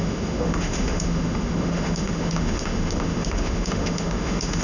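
Stylus tapping and scratching on a tablet screen while handwriting: a string of faint, irregular light clicks over a low steady hum.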